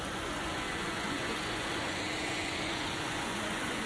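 Steady outdoor city ambience of a busy pedestrian square: an even wash of distant traffic and crowd noise with scattered faint voices and a faint steady hum.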